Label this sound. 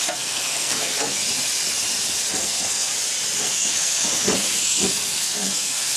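steam locomotive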